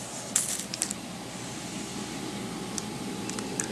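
Plastic-wrapped sticker package being handled and turned over, giving a few light crinkles and clicks, with a cluster of faint ticks near the end.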